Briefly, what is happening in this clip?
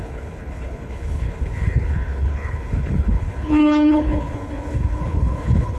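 Unseen approaching train.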